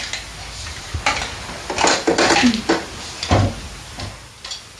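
Scattered small clicks and knocks from handling dolls and plastic doll furniture in a dollhouse, with a quick cluster of taps about halfway through.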